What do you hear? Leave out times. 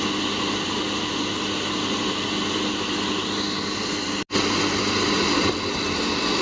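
Cafemasy fluid-bed hot-air coffee roaster running, its fan blowing a steady whir that keeps the beans tumbling in the glass roasting chamber.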